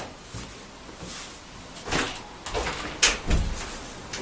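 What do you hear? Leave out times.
A few scattered knocks and bumps of kitchen handling.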